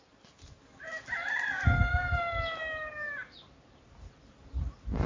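A rooster crowing: one long call of about two seconds that sags a little in pitch at the end, and a second crow beginning near the end. Dull low thumps come about two seconds in and again shortly before the second crow, the later ones the loudest sound.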